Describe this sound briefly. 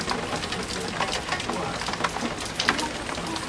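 Rain falling steadily, with scattered individual raindrops ticking irregularly over the hiss.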